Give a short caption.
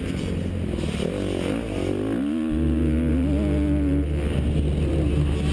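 Motocross dirt bike engine heard from the rider's helmet camera, its pitch rising and falling over and over as the rider accelerates, shifts and backs off through the corners.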